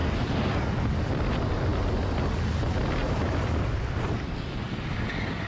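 Go-kart engine running hard at full throttle down a straight, heard from on board with wind buffeting the microphone. About four and a half seconds in it eases off as the kart brakes into a corner, and a brief high whine comes through.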